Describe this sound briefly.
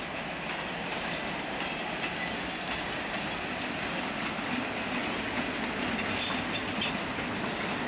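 A Class 56 diesel locomotive hauling a long train of hopper wagons past, growing steadily louder as it comes close.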